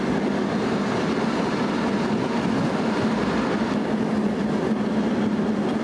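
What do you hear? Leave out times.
Steady running noise of a moving train, mixed with helicopter rotor and engine noise.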